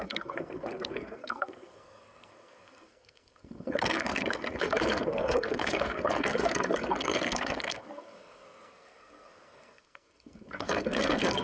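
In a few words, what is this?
scuba bubbles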